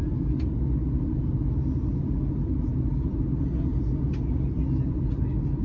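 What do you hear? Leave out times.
Steady low cabin rumble of a Boeing 737 MAX 8 in descent, jet engine and airflow noise heard from a window seat inside the cabin. A few faint clicks sound over it.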